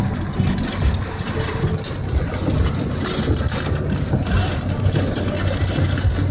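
Car driving through heavy rain on a wet highway, heard from inside the cabin: a steady engine and road hum under the hiss of rain and tyre spray. The hiss grows louder about halfway through.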